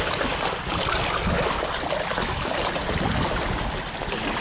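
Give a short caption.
Small sea waves lapping and sloshing against shoreline rocks.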